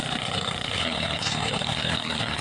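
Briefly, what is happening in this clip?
An engine running steadily at idle.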